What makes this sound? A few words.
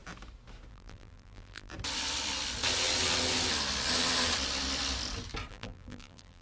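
power drill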